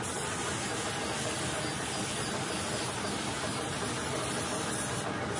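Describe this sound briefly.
Gravity-feed compressed-air paint spray gun hissing steadily as it sprays paint onto a van's body panels.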